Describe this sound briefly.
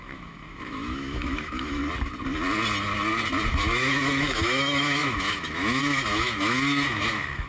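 250cc two-stroke motocross bike engine being ridden hard over sand, revving up and down again and again as the throttle opens and closes and gears change.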